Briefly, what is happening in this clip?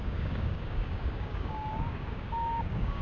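Wind buffeting the microphone in flight, with a paragliding variometer giving short beeps at shifting pitches, its climb tone in lift.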